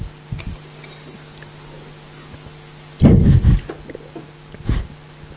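Steady low electrical hum, with a loud muffled bump about three seconds in and a smaller one about a second and a half later.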